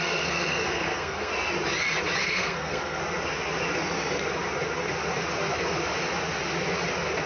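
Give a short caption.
Remote-control toy excavator's small electric motors and gearboxes whirring steadily as its arm and bucket move.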